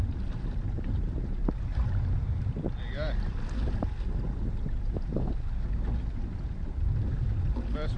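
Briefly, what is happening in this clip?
Wind buffeting the microphone aboard a small boat at sea: a steady low rumble, with a few light clicks scattered through it.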